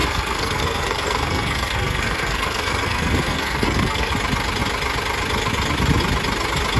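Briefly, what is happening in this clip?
A bulldozer's heavy diesel engine running continuously at work, its level swelling and easing.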